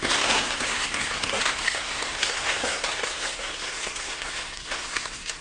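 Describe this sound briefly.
Dry paper crackling and rustling in a wood stove as a new fire is laid and lit.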